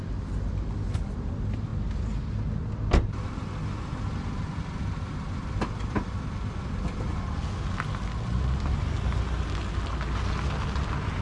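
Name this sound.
car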